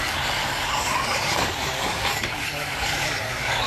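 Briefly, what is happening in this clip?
1/8-scale off-road RC buggies running on a dirt track, their motors giving a steady buzz, with a few short clicks.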